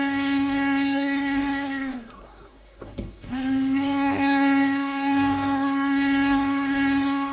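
Hand-held immersion blender running in a deep steel pot of callaloo, puréeing it smooth: a steady motor whine that is switched off about one and a half seconds in and winds down, then starts up again about a second later and runs on. A light knock falls in the gap.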